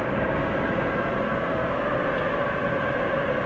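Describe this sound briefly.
A steady mechanical drone with several held tones running through it, unchanging in level.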